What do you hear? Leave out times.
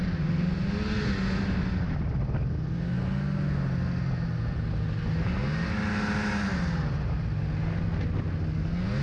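Snowmobile engine revving up and down over and over.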